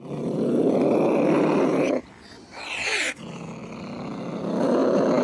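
Harsh animal growling in two long stretches, with a short cry that slides up and down in pitch between them.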